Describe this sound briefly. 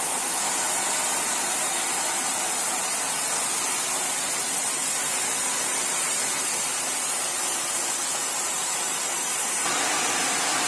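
Sawmill machinery running with a loud, steady noise.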